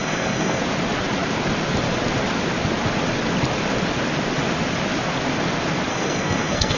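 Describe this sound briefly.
Steady rushing noise of waterfall-pool water, heard underwater.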